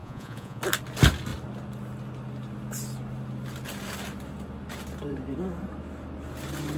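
An oversized hooded blanket-sweatshirt rustling and swishing as it is pulled on over the head, with two sharp knocks about half a second in, the second the loudest sound here. A steady low hum runs underneath.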